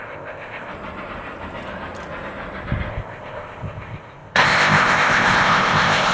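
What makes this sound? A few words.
steam locomotive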